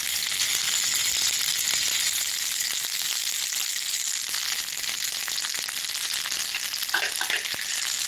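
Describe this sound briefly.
A piece of butter melting in a hot frying pan, sizzling with frequent sharp crackles and pops.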